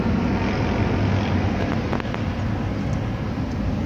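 Jet engines of an Airbus A319 climbing away after takeoff, heard from the ground as a steady low rumble that slowly fades.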